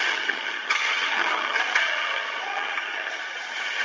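Ice hockey play in an indoor rink: a steady din of skates on the ice and players shouting, with two sharp stick-and-puck cracks about a second apart.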